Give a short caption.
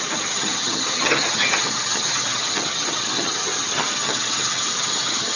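Raynor Control Hoist Basic jackshaft garage door operator running, lifting a high-lift sectional door: a steady motor hum under the whir of the door rolling up its tracks.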